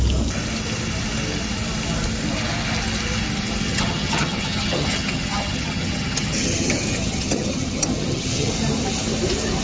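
Thinly sliced beef sizzling in a cast-iron pan, an even frying hiss with a few sharp crackles, over a steady low hum of the room.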